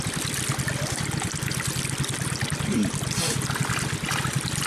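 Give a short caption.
Water running steadily and trickling through a narrow channel cut in a mud bank, beside a bamboo slat fish trap.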